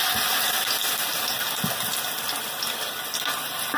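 Bone-in chicken pieces searing in hot oil in a pot: a steady sizzle with a few sharp clicks, a little louder in the first couple of seconds.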